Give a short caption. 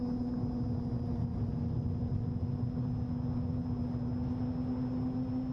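Potensic D85 quadcopter's motors and propellers whining at a steady pitch over a rushing noise, picked up by the camera on the drone.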